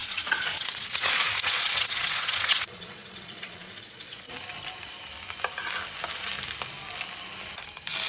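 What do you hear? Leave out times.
Hot oil sizzling in a pan.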